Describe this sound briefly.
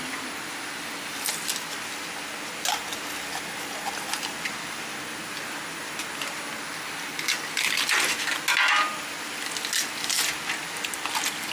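Scattered clicks and clinks of a knife and hands against a round metal tray while a whole fish is slit open and gutted.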